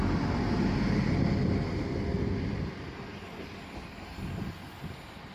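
Arriva Trains Wales Class 175 diesel multiple unit pulling away past the platform, its underfloor diesel engines running loudly. About three seconds in the sound drops and fades as the train moves off, with a few low thumps later on.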